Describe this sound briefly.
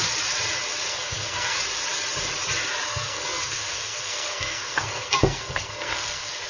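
Onion-tomato masala with ground spices sizzling as it fries in a stainless steel pressure cooker pot, stirred with a spatula.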